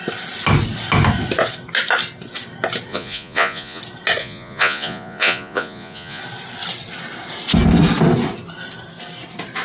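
Wooden spatula tapping and scraping against a glass bowl and a metal pot, a quick irregular series of clicks and knocks as chopped pepper is scraped out onto raw meat, with one louder thud about seven seconds in.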